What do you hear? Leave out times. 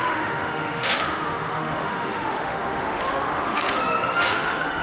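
Emergency vehicle siren in a slow wail.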